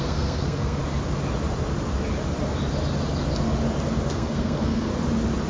Шум производства, пение птиц и шелест камышей
Donetska oblast, Ukraine, 25 March 2019, 07:30